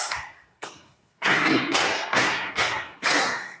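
Footsteps climbing a staircase, about two steps a second, each a sharp tap that fades quickly.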